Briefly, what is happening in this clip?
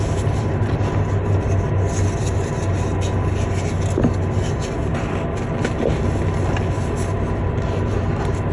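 Blue reformed chalk crumbling and rubbing under fingers: a steady soft scratchy crumbling.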